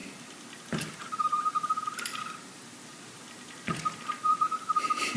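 A small robot's electric drive motors whining in two short spells of about a second each, each starting with a click, as the robot makes short moves trying to get clear of a wall. Near the end comes a brief louder scraping rush.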